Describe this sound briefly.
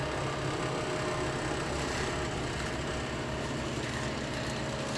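Caterpillar compact track loader's diesel engine running steadily at high speed, driving a forestry mulching head that is chewing into standing trees.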